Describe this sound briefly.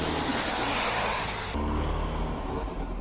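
Nissan Patrol with a swapped-in Isuzu 4JJ1 turbo-diesel accelerating hard past, the engine note climbing in pitch, with a high turbo whistle rising and falling. Several short passes are cut abruptly one after another.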